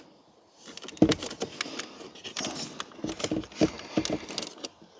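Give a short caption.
Plastic clicks and rattles as hands work electrical connectors and the wiring harness loose inside a Hyundai Ioniq's door.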